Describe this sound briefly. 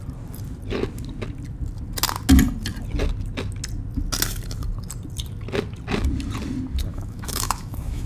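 A thin slab of ice being bitten and chewed: an irregular string of sharp, crisp cracks and crunches, with a few much louder bites.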